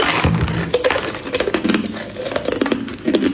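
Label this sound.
ice chewing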